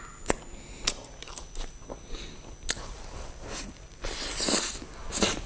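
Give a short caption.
Close-up eating sounds: bites into a crusty, crumb-topped cream-filled bread roll, with crisp crunches and chewing. Sharp little crackles come throughout.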